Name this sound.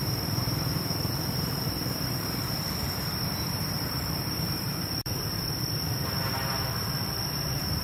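ambient noise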